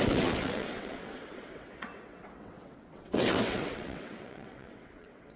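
Two rifle shots about three and a half seconds apart, each a sharp crack followed by a long echo that rolls off over a couple of seconds.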